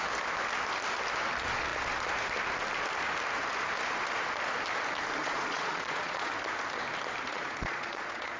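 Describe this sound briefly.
Audience applauding.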